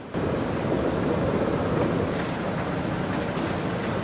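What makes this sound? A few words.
room ambience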